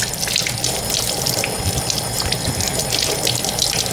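Tap water running over hands being washed, fairly faint, with many small splashes and drips as the fingers are rubbed under the stream.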